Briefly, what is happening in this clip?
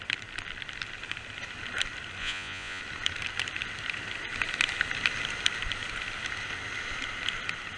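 Whitewater rapids rushing around an inflatable raft, a steady hiss with many sharp ticks of spray hitting the camera.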